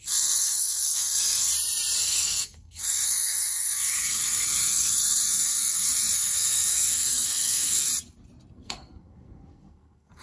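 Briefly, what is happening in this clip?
Aerosol cleaner can spraying onto a carbon-clogged EGR valve to dissolve the deposits.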